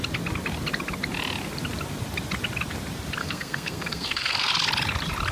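Flock of Java sparrows at a seed feeder: a steady patter of short, high ticks and chips from the feeding birds, with a louder rushing burst lasting about half a second, about four and a half seconds in.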